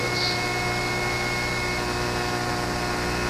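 Steady mains hum on the broadcast audio during dead air: an even buzz of stacked tones, with a faint thin high tone over it that stops about one and a half seconds in.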